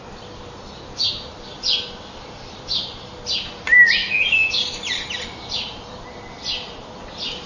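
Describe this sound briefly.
Birds chirping.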